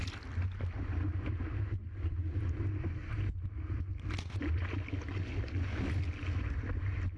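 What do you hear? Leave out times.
Water rushing and wind buffeting a camera mounted on the nose of a surfboard as it paddles into and rides a breaking wave: a heavy, steady low rumble with frequent sharp splashes of spray hitting the camera.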